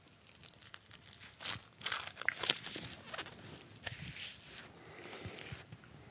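Crinkling and rustling of a stick-on moustache-shaped protector strip being handled and pressed onto the upper lip: irregular small crackles and clicks, loudest about a third of the way in and again near the end.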